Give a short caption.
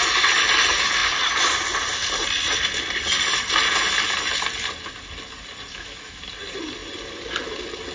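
A film soundtrack heard through laptop speakers.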